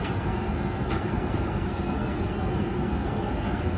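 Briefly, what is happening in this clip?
Steady cabin noise of an Airbus A380 in cruise: an even rumble of airflow and engines with a low hum.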